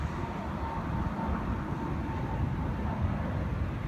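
Jet noise from a Boeing 737 MAX 8's CFM LEAP-1B turbofans as it climbs away after takeoff: a steady distant rumble with a faint whine.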